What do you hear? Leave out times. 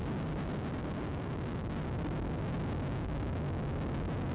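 Cabin noise of a Boeing 737-800 climbing out after takeoff: its CFM56-7B turbofan engines and the rushing air make a loud, steady low drone that never lets up.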